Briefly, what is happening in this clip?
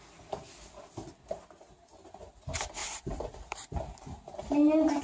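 Rustling and handling noises from people moving through the rooms of a house.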